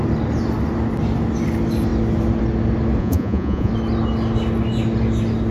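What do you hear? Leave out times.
Small birds chirping repeatedly over a steady low hum, with a few sharp clicks.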